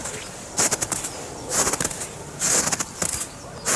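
Footsteps crunching in frozen snow, a step about every second.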